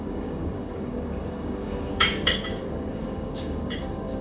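Tableware clinking: two sharp ringing clinks about a quarter second apart, with a few fainter clicks of utensils on dishes.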